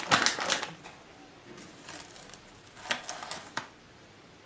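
A metal spoon scraping and clinking as ground dibek coffee is scooped and tipped into a stainless steel cezve: a cluster of short scrapes and clicks in the first second, then a few more about three seconds in.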